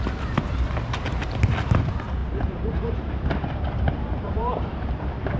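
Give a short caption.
Football kickabout on a dirt pitch: players' voices calling at a distance.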